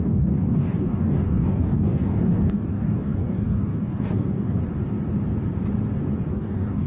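Steady, low-pitched cabin noise of a Boeing 787-9 airliner in cruise, the engines and airflow heard from inside the economy cabin. It drops slightly in level with a faint click a little under two and a half seconds in.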